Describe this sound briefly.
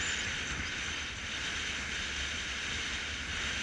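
Motorcycle riding along a paved road.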